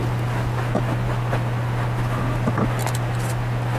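A few short, light clicks and taps of a marker pen and steel square being handled on a 10 mm aluminium plate while it is marked out, over a steady low hum.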